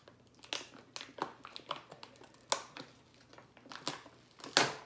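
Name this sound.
paper bag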